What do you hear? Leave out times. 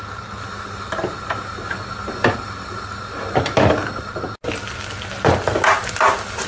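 Metal spatula scraping and knocking across a metal baking tray, spreading kazandibi milk pudding as it boils and sizzles on the hob.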